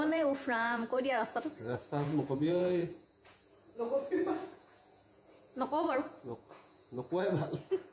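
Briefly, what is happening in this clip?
A voice chanting and talking in short phrases with pauses, over a faint, steady high-pitched trill of crickets.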